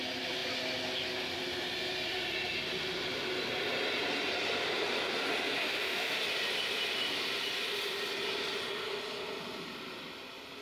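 PKP Intercity passenger coaches running close past on the rails: a loud, steady rumble and clatter of wheels on track, fading from about nine seconds in. Near the end the sound cuts to a much quieter scene, where a level-crossing warning signal beeps repeatedly.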